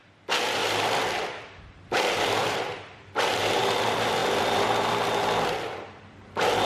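Small electric food chopper grinding roasted peanuts coarsely, run in four pulses, each starting suddenly and tailing off as the motor stops. The third pulse is the longest, running over two seconds.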